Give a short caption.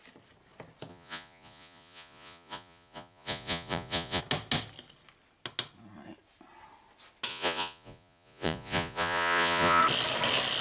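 A spatula stirring and scraping against a mixing bowl.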